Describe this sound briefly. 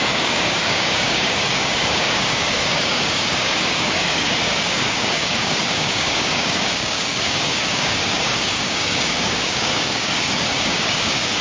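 Rolls-Royce Marine Spey gas turbine running steadily on a test stand, a loud even roar of rushing air.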